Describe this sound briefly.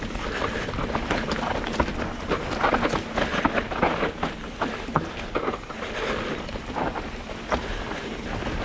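Mountain bike descending a dirt trail: tyres rolling over dirt and rocks, with many small clicks and rattles from the bike over the bumps and wind buffeting the microphone.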